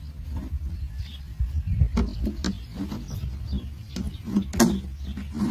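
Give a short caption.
Irregular clicks, knocks and rustles from a handheld camera being carried while walking over grass, over a steady low rumble of wind on the microphone.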